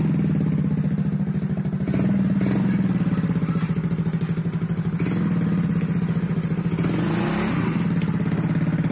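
Yamaha Mio scooter's single-cylinder four-stroke engine running in a homemade mini vehicle. It holds a mostly steady speed, with its pitch dipping and rising again about seven to eight seconds in.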